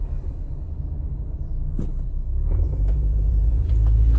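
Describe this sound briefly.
Low engine and road rumble heard inside the cabin of a 2002 Mini Cooper creeping along at about 10 mph in drive, with a couple of brief knocks. The transmission is not shifting up.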